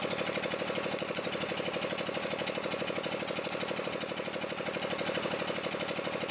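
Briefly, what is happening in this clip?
An engine runs steadily with a rapid pulsing, under the crackle and hiss of stick (arc) welding on the steel excavator bucket.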